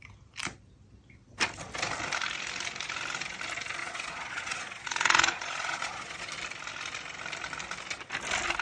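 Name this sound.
toy motor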